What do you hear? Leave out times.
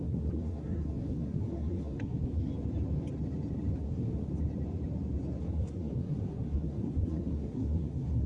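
Jet airliner cabin noise at a window seat over the wing: a steady deep rumble of engines and airflow, with a few faint clicks.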